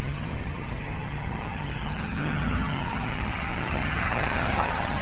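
Road traffic noise from cars on a city street: a steady low rumble without letup.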